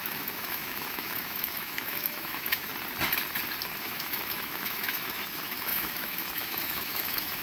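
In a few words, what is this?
rain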